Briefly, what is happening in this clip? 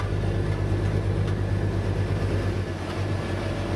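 Vögele asphalt paver running at work.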